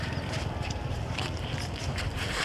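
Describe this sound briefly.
A Belgian Malinois leaping up and tugging on a cloth, its feet scuffing on concrete: scattered scrapes and taps over a steady low rumble.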